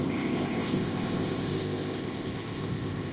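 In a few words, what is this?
engine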